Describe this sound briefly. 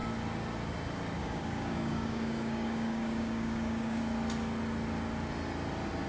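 R46 New York City subway train pulling into an underground station: a loud rumble of steel wheels on rail with sharp clicks over the rail joints.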